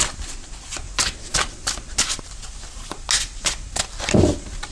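A deck of tarot cards being shuffled by hand: a run of short card slaps and clicks, about two or three a second, with one sharper slap about three seconds in.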